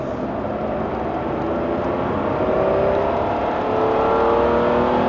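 Mercedes-Benz 300CE W124's 3.0-litre inline-six accelerating under throttle, heard from inside the cabin. From about halfway in, its note climbs steadily in pitch and grows louder.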